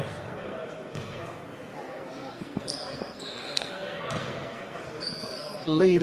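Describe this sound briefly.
A basketball bouncing on a hardwood gym floor in a large, echoing hall, with scattered voices of players and onlookers.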